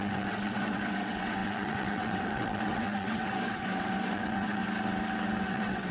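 Hobby CNC 3018 router milling aluminium: its 500-watt brushless DC spindle drives a small end mill spiralling down into the metal. The result is a steady, really loud machining whine with cutting noise over it.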